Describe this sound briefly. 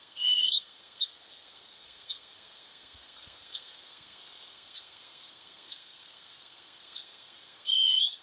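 A bird calling.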